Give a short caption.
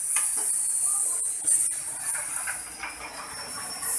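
Stainless-steel coconut milk press machine running on its electric motor as grated coconut is fed into its hopper: a steady high hiss with scattered knocks and rattles.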